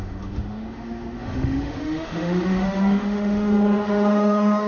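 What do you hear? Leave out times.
Two-stroke racing kart engine revving up.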